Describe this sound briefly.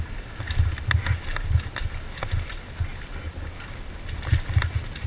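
Downhill mountain bike rolling over a rough dirt trail: irregular low thumps and rumble with many sharp clicks and rattles as the bike and rider jolt over bumps, picked up by a helmet-mounted camera.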